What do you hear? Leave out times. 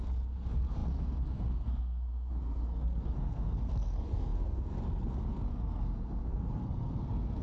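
Loud, steady low rumble of vehicle or engine-type noise.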